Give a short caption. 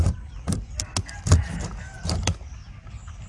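Repeated sharp cracks and taps as raw blue crab shells are cut with a cleaver on a wooden chopping board and broken apart by hand. A rooster crows in the background several times.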